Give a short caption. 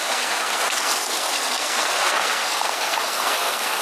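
Steady rush of flowing water from a creek and waterfall.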